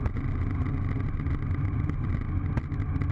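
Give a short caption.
Longboard wheels rolling at speed over coarse asphalt, a steady, muffled rumble picked up by a camera mounted on the deck.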